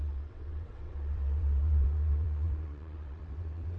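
A low rumble that swells to its loudest about two seconds in and then eases off.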